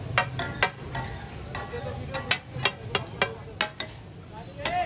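Chicken pieces cooking on a flat tawa griddle: a metal spatula clanks and scrapes against the griddle in an irregular run of sharp strikes, about two a second, over a steady sizzle.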